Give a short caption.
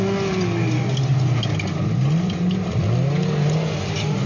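Several small-hatchback stock-car engines racing together on a dirt track, each revving up and down through the gears, their overlapping pitches rising and falling.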